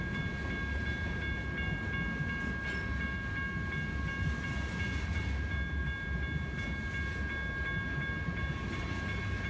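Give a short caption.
BNSF covered hopper cars rolling past at a grade crossing: a steady low rumble of wheels on rail. Over the rumble, a steady high-pitched tone is held throughout.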